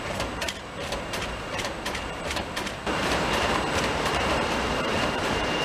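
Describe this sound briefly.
Shrink-wrap packaging machine with a flighted infeed and film sealer running continuously, its conveyors and sealing mechanism clattering with dense rapid clicks.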